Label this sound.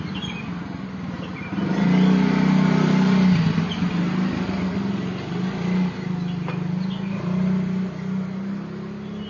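motorcycle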